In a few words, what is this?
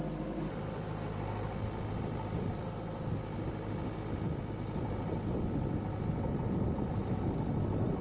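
backhoe engine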